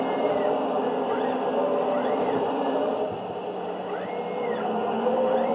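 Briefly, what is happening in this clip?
Electric hydraulic pumps and drive motors of a 1/10-scale hydraulic RC Caterpillar D11 bulldozer running.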